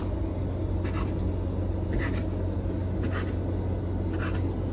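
Kitchen knife slicing a roll of potato dough into kopytka on a wooden board: a short scrape of the blade on the board about once a second. A steady low hum runs underneath.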